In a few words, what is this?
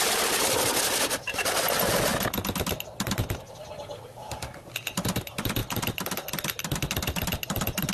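angle grinder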